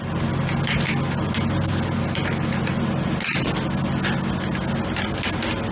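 A toucan's beak clicking and tapping against a computer tower: a handful of sharp, separate clicks, the sharpest about halfway through, over a steady low background hum and hiss.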